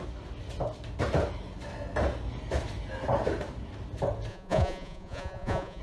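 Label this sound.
footsteps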